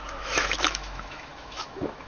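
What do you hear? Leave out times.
A person slurping cold mul-naengmyeon broth straight from a large bowl: about four long slurps, with small swallowing clicks in between.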